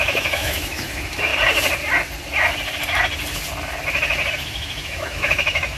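Frogs croaking: about six rattling calls, each under a second long, following one another a second or so apart.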